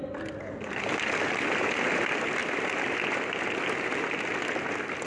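Audience applauding: many hands clapping, building over the first second and tapering off near the end.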